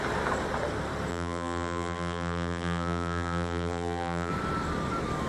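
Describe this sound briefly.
Steady wind and road noise with a low engine hum from a motorbike riding along a highway. Over it runs a faint string of short high tones that step between pitches like a simple tune.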